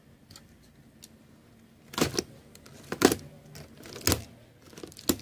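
Packing tape and cardboard on a parcel being slit open with a pointed tool: four short, sharp cutting strokes about a second apart, starting about one and a half seconds in.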